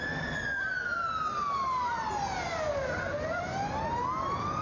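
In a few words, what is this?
fire engine siren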